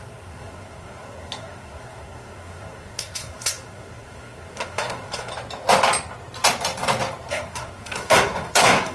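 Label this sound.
hand tools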